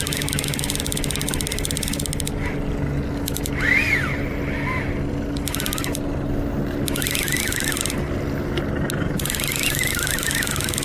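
Boat motor running steadily at trolling speed, a constant low hum, with spells of hiss and short high chirps coming and going over it.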